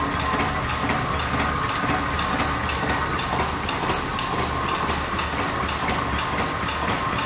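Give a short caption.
Onda UV flatbed label printing and die-cutting machine running.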